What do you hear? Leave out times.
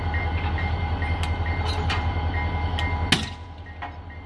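Diesel switcher locomotive idling with a steady low engine hum while it is uncoupled from hopper cars, with scattered metallic knocks and clanks from the coupler work.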